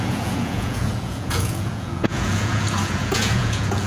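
Steady low hum of an engine running, with three sharp knocks of a cleaver on a wooden cutting board, the strongest about halfway through.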